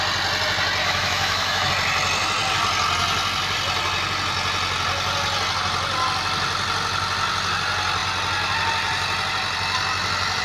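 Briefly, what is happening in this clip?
Massey Ferguson 385 tractor's four-cylinder diesel engine running steadily under load as it pulls a cultivator through dry ground, heard from a distance as a continuous low drone.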